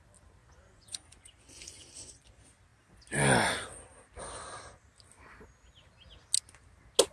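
A man's groan-like sigh falling in pitch about three seconds in, followed by a breathier exhale, a reaction of disgust after licking dirt off a silver coin. Two sharp clicks near the end.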